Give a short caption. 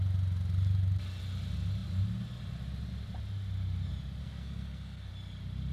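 Car engines running at low speed with a steady low rumble, the cars being moved about.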